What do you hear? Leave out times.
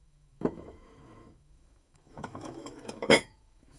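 Hand-painted Bunzlau Castle stoneware plates clinking as they are handled and set down on the shelf: a series of sharp clinks with short ringing, several in quick pairs.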